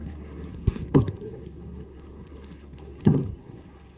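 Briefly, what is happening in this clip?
Kayak paddle strokes.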